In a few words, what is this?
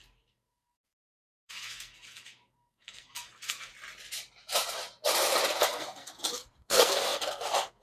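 aluminum foil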